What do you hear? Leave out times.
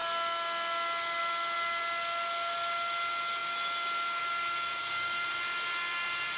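Dongcheng electric plunge router running at full speed, its bit cutting a groove along a wooden strip, with a steady high whine.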